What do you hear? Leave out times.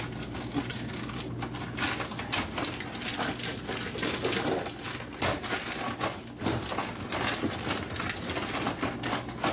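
Kitchen counter handling: clicks, knocks and clatter of containers and utensils.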